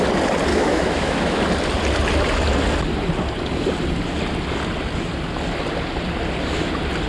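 Sea waves washing against rocks, with wind buffeting the microphone in a steady low rumble.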